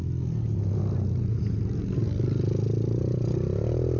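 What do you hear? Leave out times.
Racal 150 underbone motorcycle's engine heard on board, revving hard and easing off again and again as the bike accelerates and slows around a dirt flat track in a race. The pitch climbs and falls several times.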